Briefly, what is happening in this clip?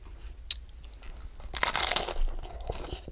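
Close-miked crunching of a hard-shell taco topped with crispy fried chicken skin.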